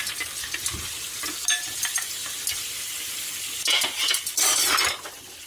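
Kitchen tap running onto dishes in a stainless steel sink as oily crockery is rinsed by hand, with light clinks of a metal ladle and chopsticks against the dishes. Two louder rushes of noise come about three and a half and four and a half seconds in, and the sound drops lower just before the end.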